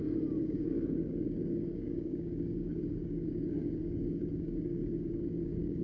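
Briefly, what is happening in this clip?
Street go-kart running steadily at cruising speed: an even, low engine drone with road rumble that holds without change.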